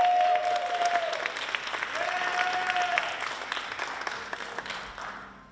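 Audience applauding, with two long held shouted cheers from the crowd, one at the start and one about two seconds in. The clapping dies away toward the end.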